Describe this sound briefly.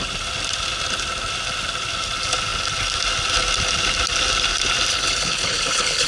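Small twig fire burning in a Kelly Kettle's fire base and chimney.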